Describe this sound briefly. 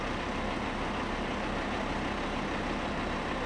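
Heavy diesel machinery running steadily as a crane holds a helicopter airframe slung over a truck's trailer, with three short sharp bursts.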